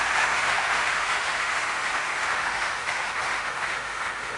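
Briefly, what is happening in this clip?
Audience applauding.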